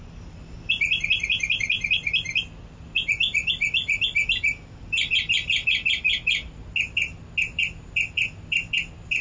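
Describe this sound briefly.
Small songbird chirping in quick runs of short high notes, bout after bout with brief pauses between.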